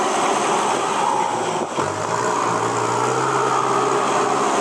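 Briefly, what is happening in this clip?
Kubota M6240SUH tractor's four-cylinder turbo diesel running through a new aftermarket exhaust pipe, its engine note slowly falling and rising again.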